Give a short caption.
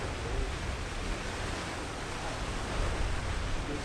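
Castle Geyser erupting in its water phase: a steady, dense rushing of the water column and steam from its cone.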